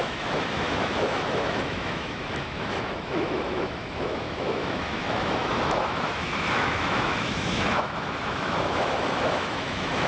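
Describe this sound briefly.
Wind rushing over the microphone of a riding motorcycle, with the BMW G650GS's single-cylinder engine running underneath, its note shifting a little as the bike goes along.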